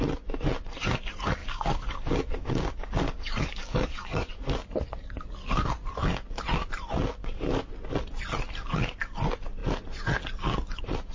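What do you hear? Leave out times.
Frozen matcha green tea ice being bitten and chewed.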